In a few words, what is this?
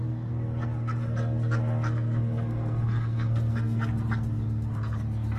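duck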